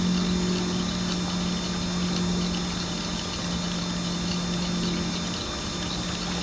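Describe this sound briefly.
Steady rushing of flowing river water, with a low steady hum underneath.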